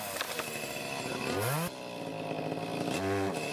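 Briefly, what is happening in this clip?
Two-stroke gas chainsaw cutting through a tree limb, the engine revving up and dropping back several times as the chain bites into the wood.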